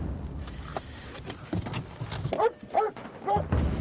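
Police dog barking and whining, a run of short calls in the second half, over a low rumble.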